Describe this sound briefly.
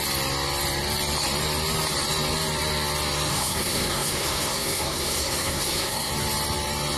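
Honda GX four-stroke backpack brush cutter running hard at high speed, its engine note wavering up and down under load as the spinning nylon line cuts through dense weeds and brush.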